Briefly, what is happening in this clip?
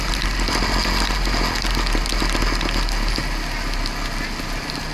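Trials motorcycle engine running at low revs, heard from a camera mounted on the bike, with many scattered sharp clicks and crackles.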